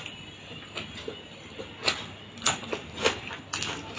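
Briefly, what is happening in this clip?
A person eating rice by hand.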